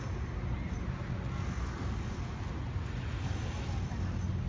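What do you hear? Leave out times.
Steady city traffic rumble: a low, even outdoor hum with no distinct events.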